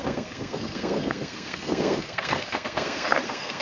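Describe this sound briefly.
Wind rushing over the microphone and tyres rolling over a dirt trail as a mountain bike descends, with the bike clattering over bumps.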